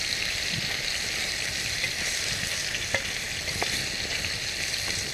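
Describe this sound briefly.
Sausage slices sizzling in a frying pan over a campfire, being stirred and turned with a wooden spatula.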